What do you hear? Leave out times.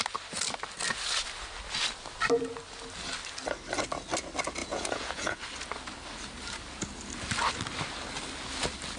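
Hand-tool work on wood.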